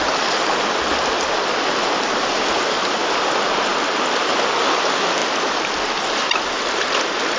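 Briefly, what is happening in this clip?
Steady rushing of a strong river current, the Upper Sacramento running high after rain.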